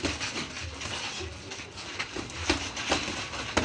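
Boxing gloves smacking as punches land during sparring: a string of sharp, irregular slaps, about seven or eight in four seconds.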